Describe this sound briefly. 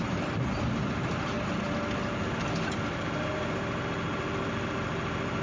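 Heavy diesel engine of a crawler crane running steadily as it works a clamshell grab bucket.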